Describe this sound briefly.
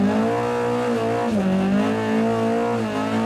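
Classic car engines revving hard as the cars pull away one after another, the pitch climbing and dropping back again and again with each blip and gear change. In the later part a steadier, rougher engine note.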